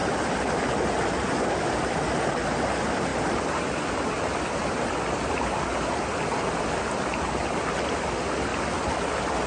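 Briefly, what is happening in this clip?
Mountain stream rushing over rocks: a steady, even rush of water that starts abruptly at the outset.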